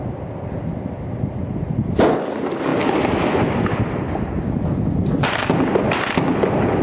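Gunfire in urban combat over a continuous rumble. One sharp crack comes about one and a half seconds in, and two more close together near the end, each echoing briefly.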